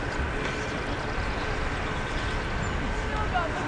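Outdoor lacrosse-field ambience: a steady low rumble with a faint steady high tone, and faint, distant voices of players calling, a few short calls near the end.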